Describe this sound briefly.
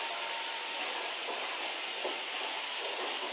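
A train passing, heard as a steady rushing hiss.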